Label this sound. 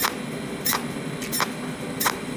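cold welder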